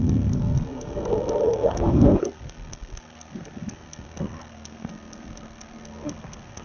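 Water gurgling and rushing around a submerged action camera's microphone. It cuts off sharply under two and a half seconds in as the camera is lifted out of the water, leaving a much quieter stretch with faint, evenly spaced ticking.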